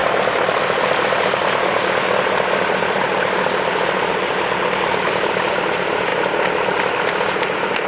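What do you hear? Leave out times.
Steady engine drone of cargo ships on the river.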